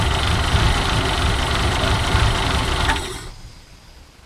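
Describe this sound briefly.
1951 Mercury's flathead V8 idling very low and close to stalling.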